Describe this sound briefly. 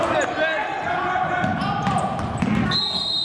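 Basketball bouncing on a hardwood gym floor amid indistinct shouts and chatter from players and spectators, echoing in the large hall.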